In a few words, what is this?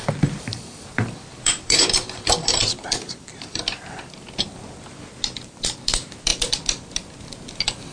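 machine gun parts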